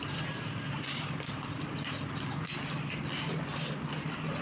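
Mouth-closed chewing and a few soft clicks as fingers pick at grilled chicken and rice on a plate, over a steady low hum.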